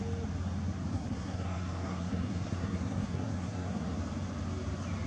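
A steady low motor hum, like an idling engine, over a constant background hiss.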